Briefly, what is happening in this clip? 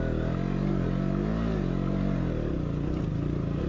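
Motorcycle engine revving.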